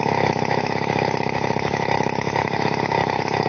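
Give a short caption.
Two-stroke chainsaw ripping a log lengthwise into planks.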